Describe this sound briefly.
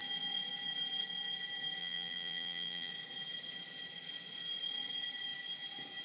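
Warning alarm of a ship's hydraulic watertight door sounding while the door is operated: a loud, steady, high-pitched alarm tone.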